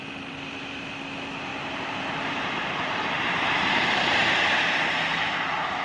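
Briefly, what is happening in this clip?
Two large vehicles driving past, one after the other, each building to a peak and fading away, over the steady hum of an engine running nearby.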